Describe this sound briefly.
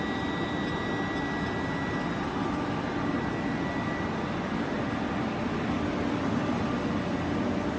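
PVC granulating extruder line running: a steady, loud machine noise from its electric drive motor, extruder and blower, with several steady whining tones that shift a little over time.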